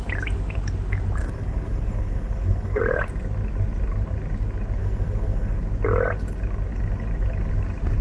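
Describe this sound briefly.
Air bubbles burping out of an embalmed chicken leg submerged in formalin.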